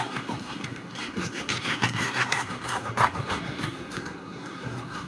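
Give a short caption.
A filleting knife scraping along a sea bass's backbone and rib bones as the fillet is cut away: a run of short, irregular rasping scrapes and clicks.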